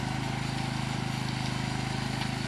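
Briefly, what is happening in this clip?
The 13 hp Tosaka petrol engine of a FrankTech RCM 3X3A remote-controlled lawn mower running steadily while the mower cuts through tall grass.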